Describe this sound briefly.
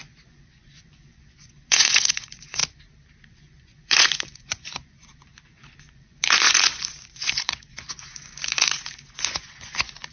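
Dried plaster-clay shell cracking and crumbling between fingers: dense runs of small sharp crackles.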